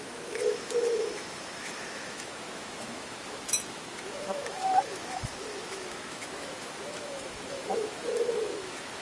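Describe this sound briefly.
Short, low bird calls.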